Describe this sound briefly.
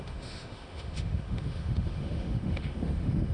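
Honeybees buzzing over an open hive box, a steady hum that wavers slightly in pitch, with scattered scrapes and knocks as the wooden lid is slid back over the box.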